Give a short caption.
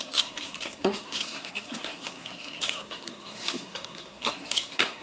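Close-up crunching and chewing of crispy fried pork knuckle (crispy pata) skin, many short sharp crackles scattered throughout.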